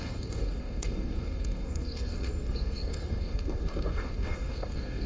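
Wood fire in an outdoor fire pit crackling, with two sharp pops about a second apart at the start, then faint scattered crackles and a few short high chirps.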